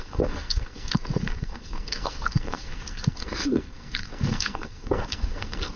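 A person eating close to the microphone: chewing and biting food, with irregular wet clicks and smacks.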